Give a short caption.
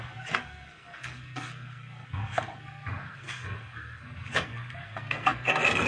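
Building-work noise: scattered sharp knocks and clatter of wood being handled.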